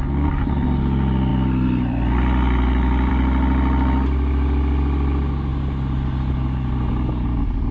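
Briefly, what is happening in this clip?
Audi RS3 8V's five-cylinder engine through its RS exhaust, both exhaust valves held open by an SST box, picked up close to the tailpipes.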